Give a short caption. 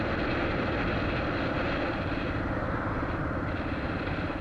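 Yamaha XT600E's air-cooled single-cylinder four-stroke engine running steadily while the motorcycle cruises.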